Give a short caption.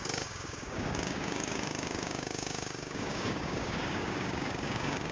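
A mini bike's small engine runs hard at road speed under a heavy rush of wind noise.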